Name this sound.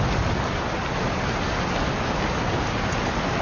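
rain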